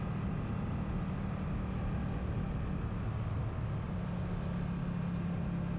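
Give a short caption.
Ducati Streetfighter V2's 955 cc L-twin engine running steadily at road speed over a constant rush of wind and road noise.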